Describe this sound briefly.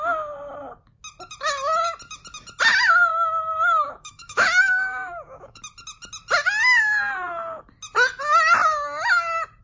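Long-haired Chihuahua howling along with a squeaky toy: many short, high howls, each sliding down in pitch, among quick runs of squeaks from a plush squeaky toy being squeezed.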